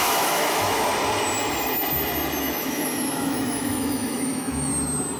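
Small KingTech jet turbine on a grill go-kart, running, its exhaust blown through a steel pipe running through the grill body. It makes a loud rushing noise with a thin high whine that falls steadily in pitch.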